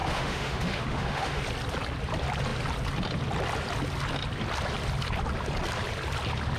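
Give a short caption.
Dragon boat paddles dipping and splashing as the crew strokes, over a steady rush of water.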